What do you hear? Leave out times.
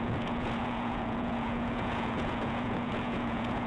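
Outboard motor of a speedboat running at speed while towing, with a steady engine note over a loud rush of wake water and wind.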